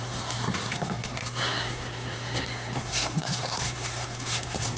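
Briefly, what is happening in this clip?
Pokémon trading cards being handled and sorted in the hands: soft rustles and scattered light clicks of card stock sliding and tapping against card stock, over a faint steady low hum.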